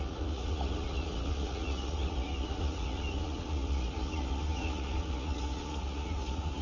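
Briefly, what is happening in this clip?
Harbourside city ambience.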